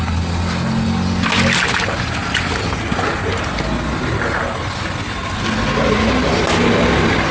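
A metal tool knocking sharply on the wet concrete floor: a quick cluster of knocks about one and a half seconds in, then single knocks about two and a half and six and a half seconds in, over a low steady hum.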